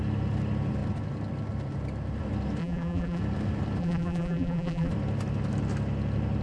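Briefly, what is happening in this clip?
A 2007 MCI D4500CL coach's Caterpillar C13 diesel engine running, heard from on board the bus: a loud, even drone that holds nearly the same pitch throughout.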